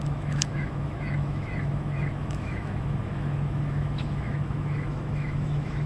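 Birds calling over and over, a short call about every half second, over a steady low hum.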